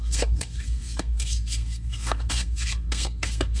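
Cards of a small oracle deck being shuffled and flicked through by hand: a quick, irregular run of papery snaps.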